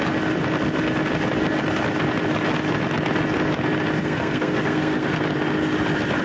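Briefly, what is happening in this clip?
Bass boat's outboard motor running steadily at cruising speed, with wind noise on the microphone.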